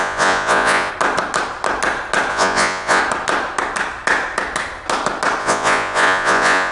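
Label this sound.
tapping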